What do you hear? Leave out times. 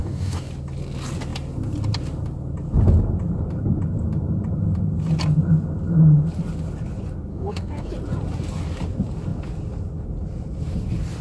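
Car cabin noise while driving slowly: a steady low rumble of engine and tyres, with a few knocks and bumps.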